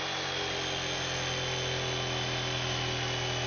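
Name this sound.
jigsaw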